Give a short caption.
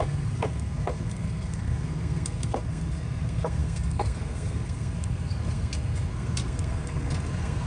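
Meat cleaver chopping roast poultry on a wooden chopping block.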